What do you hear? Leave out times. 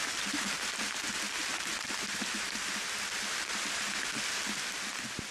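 Steady rain falling on the forest and the nest, with many sharp drips ticking close by.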